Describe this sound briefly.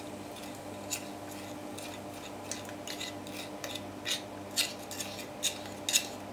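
A metal teaspoon scraping and tapping.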